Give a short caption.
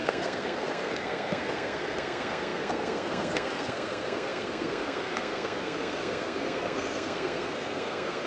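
Steady rush of river water flowing.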